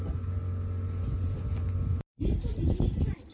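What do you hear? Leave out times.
A steady low mechanical hum for the first two-thirds, broken off suddenly.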